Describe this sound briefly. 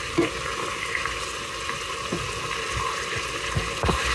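Pork pieces frying with a faint sizzle in an electric multicooker's bowl while a plastic spatula turns them, with a couple of light knocks of the spatula against the bowl.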